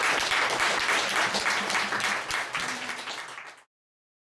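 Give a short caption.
Audience applauding.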